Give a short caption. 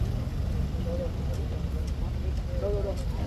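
Steady low outdoor rumble.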